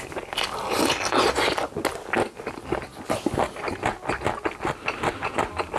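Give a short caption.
Close-miked biting and crunching as a mukbang eater chews a crunchy red kimchi vegetable, a rapid run of crisp crunches, with a few hard breaths blown out between bites.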